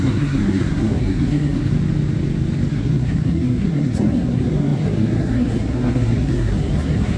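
Steady low rumble of a running motor vehicle engine, with a few faint ticks.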